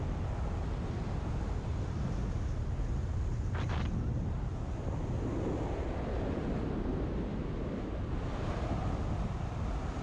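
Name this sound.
wind noise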